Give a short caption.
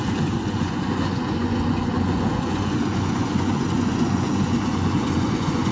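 Yanmar AW70V rice combine harvester running steadily while it cuts rice: its diesel engine together with the cutting and threshing machinery.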